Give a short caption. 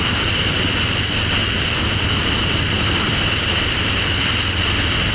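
Cruiser motorcycle engine running steadily at highway cruising speed, mixed with the steady rush of wind over the camera microphone.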